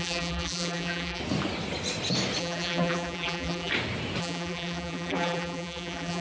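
A few soft knocks, about a second and a half apart, from footsteps and the handheld camera moving, over faint bird chirps from outside.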